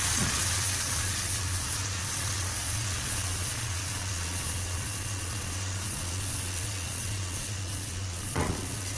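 Soy sauce, brown sugar and garlic sauce sizzling steadily in a frying pan as it is mixed with a silicone spatula, over a constant low hum. A single sharp knock comes about eight and a half seconds in, and the sizzle grows louder near the end.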